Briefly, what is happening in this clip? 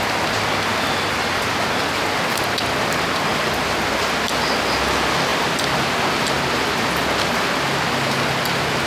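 Steady rain falling, an even hiss, with scattered sharp ticks.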